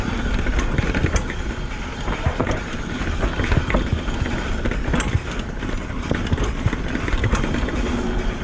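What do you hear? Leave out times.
Retro downhill mountain bike descending a dirt singletrack: a steady rumble of air and tyres on dirt, with frequent sharp clicks and rattles from the chain and bike over bumps.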